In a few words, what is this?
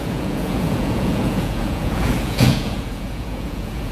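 train doors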